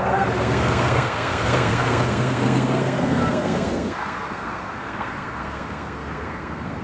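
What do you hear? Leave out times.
Historic competition cars' engines accelerating along a hill course, revs climbing and dropping with gear changes.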